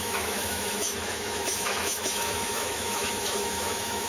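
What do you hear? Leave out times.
Selective conformal coating machine at work: a steady mechanical and air noise with a faint steady tone.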